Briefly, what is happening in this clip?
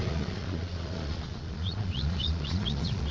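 Car driving on a bumpy dirt road, heard from inside the cabin: a steady low engine and tyre rumble with scattered knocks and rattles.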